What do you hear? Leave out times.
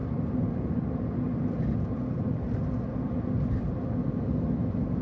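Steady road noise of a moving car heard inside the cabin: engine and tyres running at a constant cruising speed.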